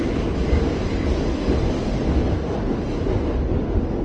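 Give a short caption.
Subway train running, heard from inside the car: a steady, loud low rumble with rattling and clatter.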